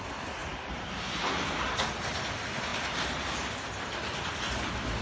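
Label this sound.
storm wind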